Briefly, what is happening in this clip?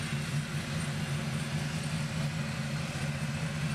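ProCharger-supercharged V8 engine idling steadily.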